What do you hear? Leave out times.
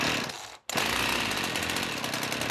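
Husqvarna 50 Rancher two-stroke chainsaw being pull-started.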